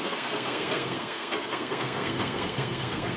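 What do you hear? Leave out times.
Inside the cab of Everett Railroad 2-6-0 steam locomotive No. 11 as it runs along the line: a steady rumble and rattle of the locomotive and its wheels on the rails.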